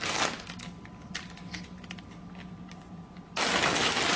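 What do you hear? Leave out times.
Plastic snack wrappers and a woven plastic shopping bag crinkling and rustling as groceries are handled, with small clicks and crackles. It comes in two spells.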